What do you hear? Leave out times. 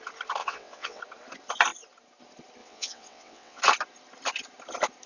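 Irregular small clicks, taps and short scrapes of handwork.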